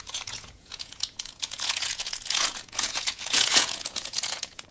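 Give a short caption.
Light scattered clicks of trading cards being handled.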